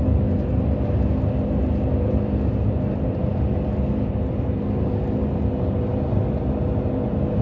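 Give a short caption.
KTX high-speed train heard from inside the passenger cabin while running at speed.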